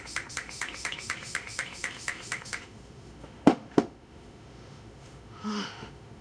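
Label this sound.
spray bottle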